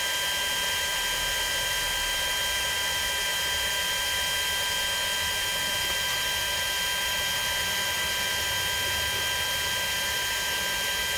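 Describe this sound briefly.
Steady electrical hum and hiss with several high, steady whining tones.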